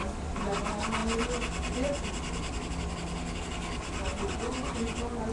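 Pencil scratching on paper in quick repeated shading strokes, easing off about five seconds in, with faint voices in the background.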